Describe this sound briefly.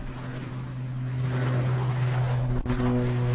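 ATR 72 turboprop airliner's engines and propellers running with a strong steady low propeller drone over a heavy rumble.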